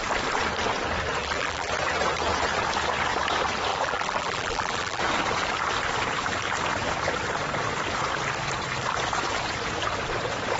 north of Nablus, creek
creek coming down the hill to a parking spot. project trans4m Orchestra